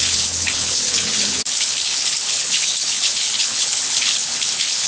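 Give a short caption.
Steady rain falling on a wet ceramic-tiled floor: an even hiss of countless drops striking the tiles and the standing water, with individual drop ticks all through it.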